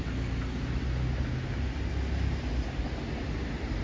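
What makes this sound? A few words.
tram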